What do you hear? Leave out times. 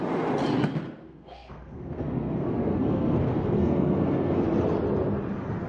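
Spin Master die-cast toy monster trucks rolling down and along orange plastic racing track: a loud rattling rumble of small wheels on the plastic lanes that swells and fades.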